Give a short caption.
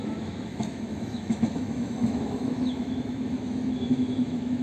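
Passenger train's coaches rolling past on the rails: a steady rumble of wheels on track with a low hum.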